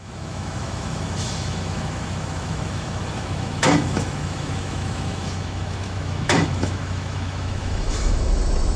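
Chevrolet S-10 pickup's engine running as it backs up, with two sharp knocks about two and a half seconds apart as the rear bumper strikes a bollard post. A heavier low rumble sets in near the end.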